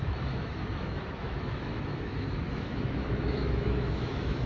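RM-J12A3 automatic riveting machines running, a steady dense mechanical clatter over a low hum.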